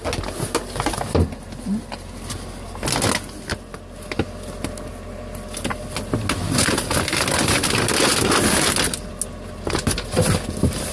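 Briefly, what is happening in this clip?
A large plastic cat food bag being handled, crinkling and rustling with irregular clicks and a few louder crackling bursts.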